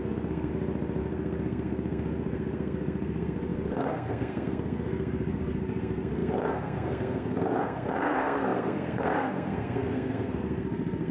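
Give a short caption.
Honda CBR250R's single-cylinder engine idling through a carbon Musarri exhaust with the silencer insert removed.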